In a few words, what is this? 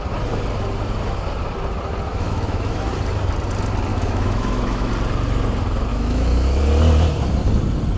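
engine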